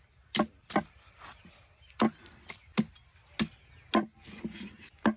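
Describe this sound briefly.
Heavy cleaver chopping through a large fish's flesh and bone on a wooden log chopping block, cutting it into thick chunks.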